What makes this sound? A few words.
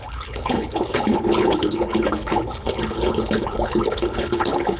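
oil pouring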